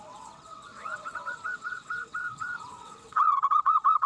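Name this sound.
dove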